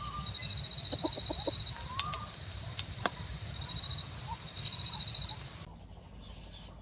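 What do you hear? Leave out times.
Red junglefowl clucking faintly.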